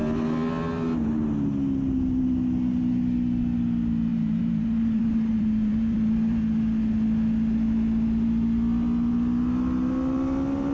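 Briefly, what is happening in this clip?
Onboard sound of a racing superbike's four-cylinder engine pulling hard.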